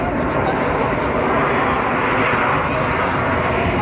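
Aermacchi MB-339 jet formation passing overhead: a loud, steady jet roar, with voices of onlookers underneath.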